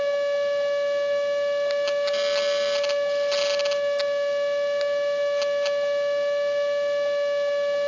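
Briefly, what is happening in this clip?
Steady electrical whine at one fixed pitch with its overtones, heard through a light aircraft's headset intercom audio. No engine noise comes through.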